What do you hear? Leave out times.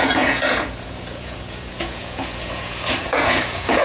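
Steel spoon scraping and clinking against an aluminium pot while stirring chicken pieces with ginger-garlic paste, with the food sizzling as it fries.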